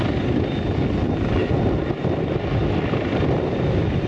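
Eurocopter EC135 helicopter hovering low, its main rotor and turbines running steadily.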